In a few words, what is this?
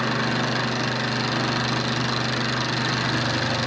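milling machine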